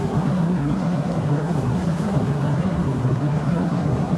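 Steady drone of an airliner cabin, engine and airflow noise with a strong low hum, and a brief click right at the start.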